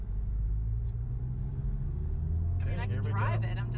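Honda Civic Type R's turbocharged four-cylinder engine and road noise heard from inside the cabin as a steady low drone while the car drives along in a low gear.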